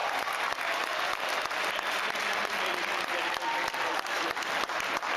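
Crowd applauding: steady, dense clapping from many hands, with some louder single claps standing out.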